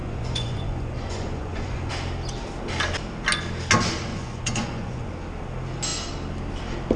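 Scattered metallic clanks and clinks of barn gates and stall fittings, the sharpest about four seconds in, over a steady low machine hum.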